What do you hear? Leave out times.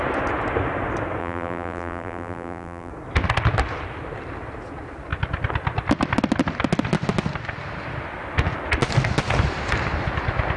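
Aerial fireworks shells bursting.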